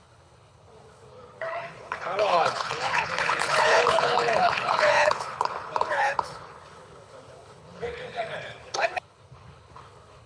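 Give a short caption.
Indistinct voices and chatter in a large sports hall, in two louder stretches.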